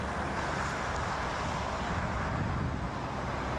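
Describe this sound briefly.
Airbus A380's four jet engines running loud as it climbs out after takeoff.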